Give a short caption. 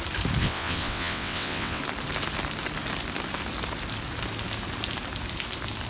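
Steady rain falling on wet pavement and surrounding surfaces, as a continuous hiss dotted with many small drop impacts.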